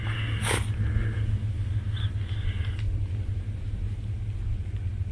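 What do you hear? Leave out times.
Wind buffeting a small handheld camera's microphone: a continuous low, uneven rumble.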